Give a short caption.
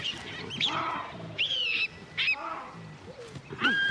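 Baboons screaming during a fight.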